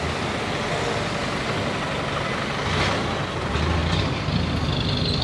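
Busy street traffic: vehicle engines and tyre noise passing, with a heavier engine rumble coming up about three and a half seconds in, heard through a body-worn wireless lavalier mic under a shirt.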